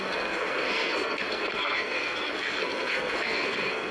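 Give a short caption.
Water splashing as a hooked crappie thrashes at the surface beside a small pontoon kick boat.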